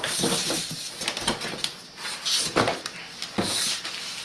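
Packaging rustling in several bursts, with a couple of sharp knocks about two and a half seconds in, as cables are pulled out of a product box during unboxing.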